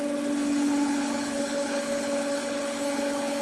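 Hydraulic press's pump and motor running with a steady hum and hiss as the ram travels down, with no change in pitch.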